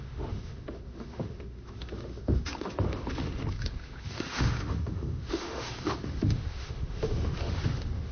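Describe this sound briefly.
Irregular knocks, bumps and scrapes against a hollow plastic kayak hull and the gear loaded in it as someone climbs aboard at the water's edge.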